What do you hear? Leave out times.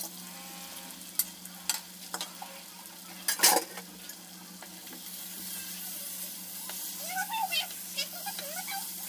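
Chicken and potato curry sizzling in a non-stick pan while a wooden spatula stirs and scrapes through it, with scattered clicks of the spatula against the pan.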